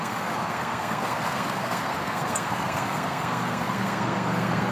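Steady outdoor background noise, with a low hum joining about four seconds in.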